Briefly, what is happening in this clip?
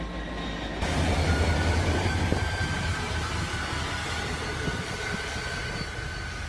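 A run of railroad sounds.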